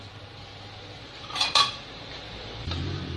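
A metal slotted spoon clinks twice against an iron kadai about one and a half seconds in, over faint sizzling of seedai balls deep-frying in hot oil.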